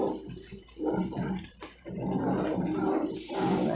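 Homemade flour-and-oil gravy being stirred with a spatula in a cast-iron skillet as it thickens, a wet, watery bubbling sound. A higher hiss comes in near the end.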